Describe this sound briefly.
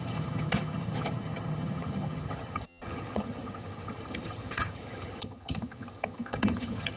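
Light metal clicks, taps and scrapes of a lawn mower carburetor's float bowl and bowl nut being handled and threaded together by hand.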